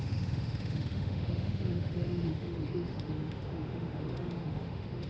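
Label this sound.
rumble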